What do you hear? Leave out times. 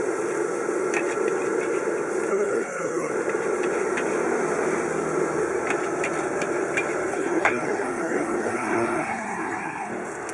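Vegetables stir-frying in a hot wok over a fire.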